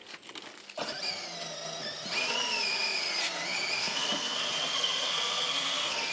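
Electric drive motor and gearbox of a Power Wheels ride-on toy Dodge Viper whining at full power as its rear wheel spins against concrete while the car is held in place, a toy-car burnout. It starts suddenly about half a second in, and the high whine steps up in pitch about a second later, then wavers.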